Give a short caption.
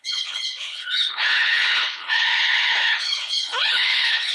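Blue-and-gold macaw giving three long, harsh squawks, the third starting with an upward slide in pitch. Before them come a few quick, sharp clicks.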